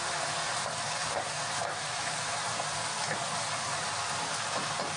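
Pork, onions and carrots frying in a pot: a steady sizzle with a few faint clicks.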